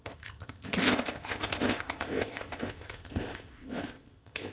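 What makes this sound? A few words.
chip eating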